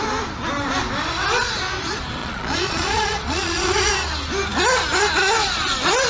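Small nitro RC car engine being driven hard, its high-pitched whine repeatedly revving up and dropping back as the throttle is opened and closed, several rises and falls a second.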